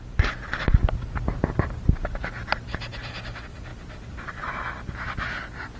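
Handling noise from the camera being touched and shifted: a cluster of sharp clicks and knocks, the loudest about a second in, followed near the end by a few soft hissing noises.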